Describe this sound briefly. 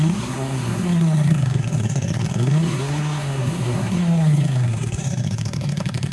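Polaris RZR Turbo S's turbocharged twin-cylinder engine heard at a tailpipe fitted with an exhaust cutout.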